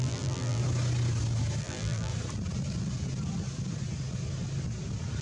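A steady low engine drone, like a motor vehicle running, over a constant wash of noise.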